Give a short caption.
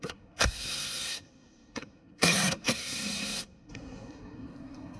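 Makita 18V cordless driver spinning cam cover bolts on a BMW S62 V8.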